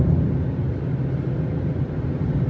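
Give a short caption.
Steady drone of a car driving at highway speed, heard from inside the cabin.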